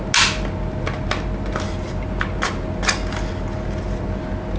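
A plastic snap-fit clip on a Cisco Linksys E900 router's case snaps loose sharply about a third of a second in as a plastic card pries the top cover open. Light clicks and scrapes follow as the card works along the plastic seam.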